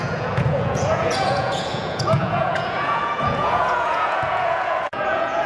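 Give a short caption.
Live game sound in a gymnasium: a basketball bouncing on the hardwood court amid indistinct voices of players and spectators, echoing in the large hall.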